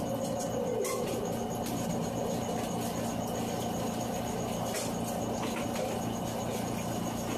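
Sharp twin-tub washing machine's spin-dryer motor running with a steady hum after its timer has been replaced. A few light knocks sound over it.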